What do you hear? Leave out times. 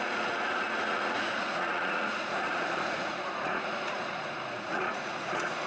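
Tatra 813 6x6 trial truck's diesel engine running as the truck works through a muddy pit, its level rising and dipping.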